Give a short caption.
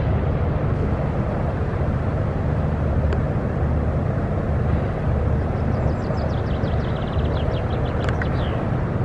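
Steady harbourside outdoor noise.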